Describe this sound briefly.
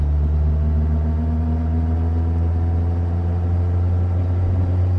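2021 Suzuki Hayabusa's inline-four engine running under load, its pitch climbing slowly.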